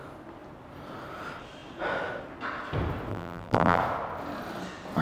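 Iron weight plates clanking as they are pulled off a plate-loaded leg press and set down for a drop set. The loudest is a sharp clank about three and a half seconds in, with another about a second and a half later.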